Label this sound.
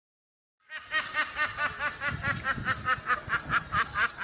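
pet cage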